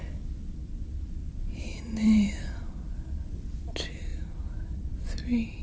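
Soft whispered words over a steady low hum of simulated starship engine ambience, with one sharp click about four seconds in.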